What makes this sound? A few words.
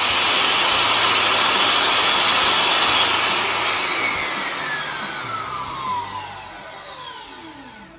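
mitre saw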